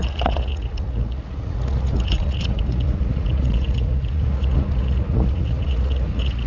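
Wind rumbling on the microphone of a moving bicycle, over road and tyre noise, with short high chirps coming and going.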